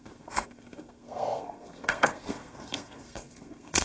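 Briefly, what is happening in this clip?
Close-miked chewing of a mouthful of seonji haejangguk, with wet mouth sounds and irregular soft clicks.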